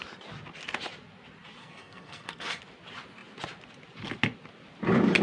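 Scissors snipping through a paper parcel mailer, with the paper and packing crackling and rustling in short bursts; near the end a louder rustle of about a second as the packaging is pulled apart.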